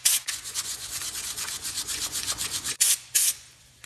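Aerosol brake cleaner spraying onto a metal brake bracket in short hissing bursts near the start and twice near the end, with a couple of seconds of fast, scratchy rubbing between them.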